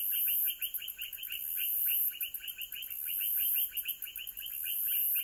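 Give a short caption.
Dense animal chorus.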